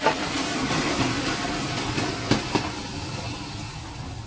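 Liquid poured from a plastic jug in a steady stream into a large metal cooking pot, splashing and rushing. It starts suddenly and grows slowly quieter as it goes on.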